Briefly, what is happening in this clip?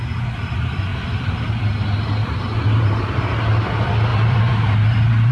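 A vehicle passing.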